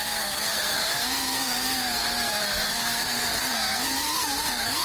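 FPV racing quadcopter's motors and propellers buzzing loudly, the pitch wandering up and down with the throttle and swinging quickly higher near the end.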